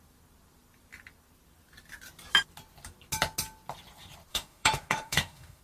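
A wooden spoon stirs minced shrimp and egg white in a glass bowl, knocking against the glass. The knocks start about one and a half seconds in as a run of sharp clinks, several of them leaving the bowl briefly ringing.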